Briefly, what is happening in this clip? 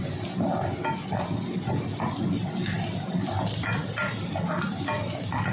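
Spatula stirring and scraping chopped onion and garlic as they fry in a speckled granite-coated pan, with a low sizzle underneath.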